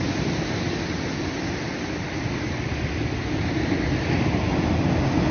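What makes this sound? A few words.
sea waves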